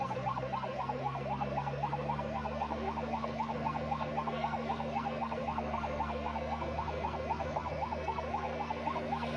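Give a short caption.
Emergency-vehicle siren sounding a rapid continuous warble, over a vehicle engine running steadily.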